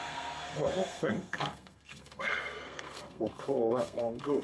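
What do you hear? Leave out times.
A wood-lathe chuck is screwed by hand onto a freshly cut steel thread, making light metal clicks and knocks.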